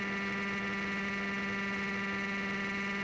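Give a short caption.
Airstar International Mongoose RC model helicopter running in flight on low rates and low idle, its engine and rotor making a steady drone that holds one pitch without revving.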